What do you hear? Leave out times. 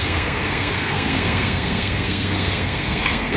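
A hand rubbing across an interactive whiteboard screen to erase it.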